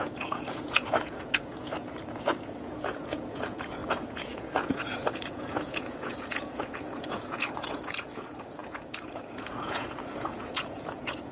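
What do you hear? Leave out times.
Close-miked chewing of boiled frog, with many irregular crisp crunches and clicks as the small bones are bitten through.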